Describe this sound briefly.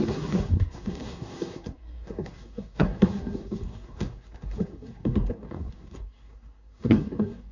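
A black Nike Air Huarache sneaker being handled and turned on its cardboard shoebox.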